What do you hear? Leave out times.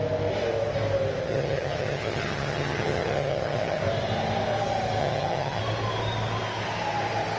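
Soundtrack of a sand-art show.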